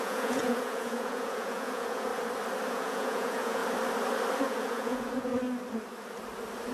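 Africanized honeybees buzzing around an open hive in a steady, dense hum, from a colony the keeper calls nasty-tempered and angry.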